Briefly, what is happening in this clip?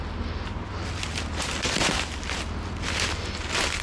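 Footsteps pushing through dense brush, with dry twigs and leaf litter crackling and snapping underfoot at irregular intervals.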